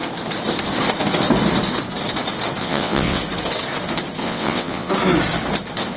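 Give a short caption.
Steady rain falling, with scattered knocks and rustles close to the microphone.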